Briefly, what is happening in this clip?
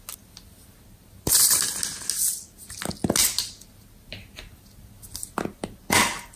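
Hands handling small plastic containers of slime add-ins, with sharp clicks and snaps of lids. Foam beads and glitter are tipped and shaken out into a glass tray in short rustling bursts.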